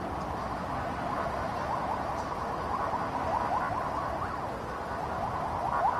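Distant emergency-vehicle siren sweeping rapidly up and down in a fast yelp over the steady hum of city traffic.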